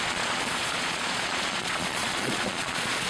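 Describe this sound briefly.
Steady rain and flash-flood water running across a desert street.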